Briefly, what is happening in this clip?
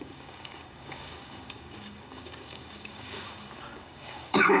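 A few faint clicks of food and plates being handled.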